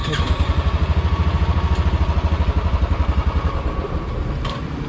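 2020 Royal Enfield Classic 350 BS6's single-cylinder engine idling with a steady, even pulsing beat. There is a single click near the end.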